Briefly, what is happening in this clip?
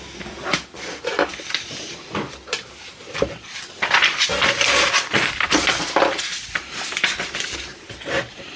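Irregular knocks, clicks and rubbing from someone handling things right beside the microphone.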